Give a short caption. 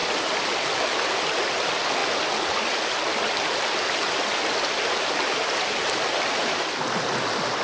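A shallow rocky creek running over stones in a steady, rushing flow.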